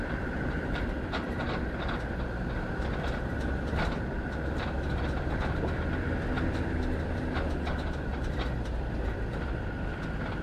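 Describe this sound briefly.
Land Rover Defender 90's Td5 five-cylinder turbodiesel running at low speed over a rough, stony track: a steady engine drone with a constant whine above it and a stream of rattles and knocks from the body and the stones under the tyres.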